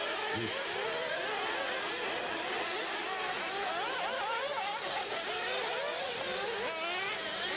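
Several 1/8-scale radio-controlled off-road buggies racing around a dirt track. Their motors make a high whine that rises and falls in pitch as the cars accelerate and slow for the turns, several pitches overlapping.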